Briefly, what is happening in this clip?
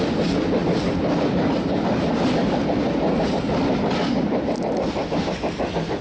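Coaches of a steam-hauled train running close by, a steady loud rumble with the wheels clicking over rail joints.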